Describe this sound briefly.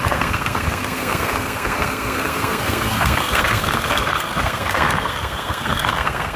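Suzuki Gixxer SF 250's single-cylinder engine pulling hard from a standstill.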